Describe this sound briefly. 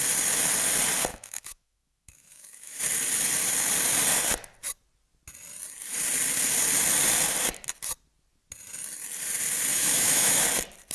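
A thin blade slicing down through a block of moulded sand, slice after slice.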